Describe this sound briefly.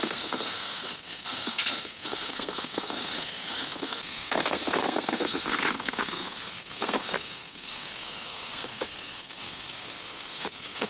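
Bandsaw cutting a curved line through a thick hardwood block: a steady hissing cut.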